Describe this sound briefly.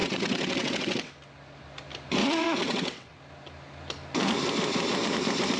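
Handheld power tool, such as an impact or ratchet, run in three bursts.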